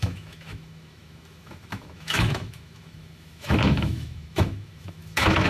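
Plywood panel knocking and thudding against the wooden frame of an aquarium stand as it is worked down into place, in several separate knocks, the loudest two coming about three and a half seconds in and near the end.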